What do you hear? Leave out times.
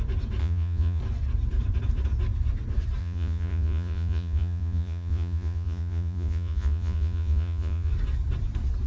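A mother dog panting steadily with her tongue out while her newborn puppies nurse, over a constant low rumble.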